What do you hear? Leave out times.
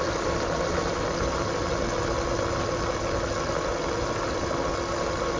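LG top-loading washing machine filling: water pours and swirls in the drum with a steady rushing.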